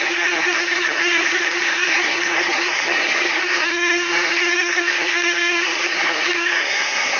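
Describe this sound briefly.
Handheld electric hair dryer blowing steadily while drying a small dog's fur, a constant hum running under the air noise.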